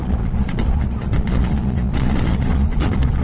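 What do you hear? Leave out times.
Wind buffeting the microphone while riding a bicycle: a steady low rumble, with many small clicks and rattles from the ride.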